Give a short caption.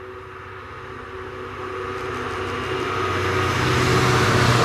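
Intermodal container freight train approaching and passing.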